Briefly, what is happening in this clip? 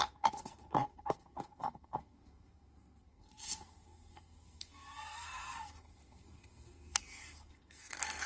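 A plastic spoon scraping and stirring liquid slime around a plate in three long strokes.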